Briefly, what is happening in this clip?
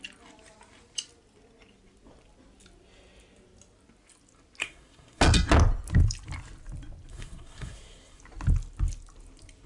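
Eating by hand from a steel bowl: fingers squishing rice and curry gravy into handfuls, with wet mouth sounds of chewing and lip smacks in scattered clicks.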